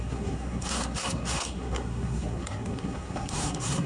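A cordless drill drives self-tapping screws through metal mounting brackets into a solar collector frame. The motor runs with a low hum, broken by short bursts of sharp clicks and rattles, once about a second in and again near the end.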